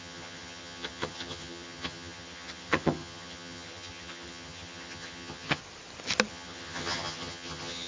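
Wild boar sow and striped piglets feeding and drinking at a muddy puddle: faint, scattered clicks and ticks, a few louder around two and a half and six seconds in, then a short rustling patch near the end.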